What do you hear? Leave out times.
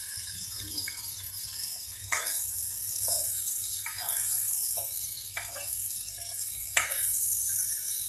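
Shrimp sizzling in hot oil in a nonstick frying pan, a steady hiss, while a plastic slotted spoon stirs and turns them.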